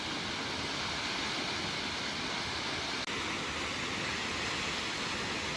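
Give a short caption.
Steady rushing of Kegon Falls, a tall plunge waterfall, an even wash of falling water with no breaks.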